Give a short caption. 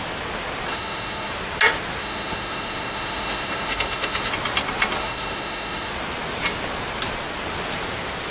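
Sharp metallic clicks of steel needle rollers and a screwdriver tip against the needle bearing race in a Polaris Outlaw rear A-arm as the needles are worked into place.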